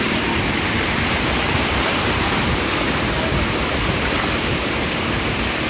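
Steady wash of shallow sea surf, with wind buffeting the microphone.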